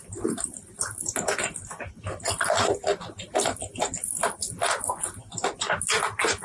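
Close-miked chewing and wet, smacking mouth sounds of someone eating with her hands, in short irregular strokes.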